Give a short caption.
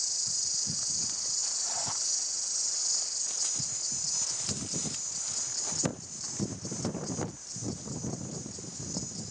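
A steady, high-pitched chorus of insects trilling.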